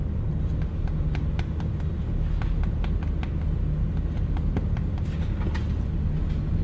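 Light, irregular clicks and taps from a plastic water bottle and a small drink carton being handled and tipped together, over a steady low room hum.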